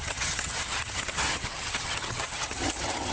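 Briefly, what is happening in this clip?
Pressure washer jet spraying onto steel brake drums and a wheel rim: a steady hiss with rapid spattering of water on metal and concrete.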